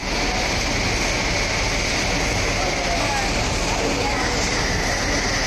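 Universal ribbon mixer running, its ribbon agitator churning a batch of whole maize kernels: a loud, steady rushing hiss of tumbling grain over the machine's drive.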